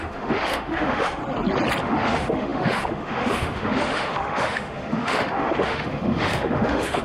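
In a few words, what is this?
wading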